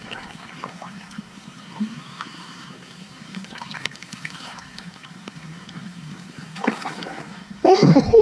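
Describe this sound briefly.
Soft trickling and lapping of creek water as a barramundi is let go by hand at the surface, with faint scattered ticks.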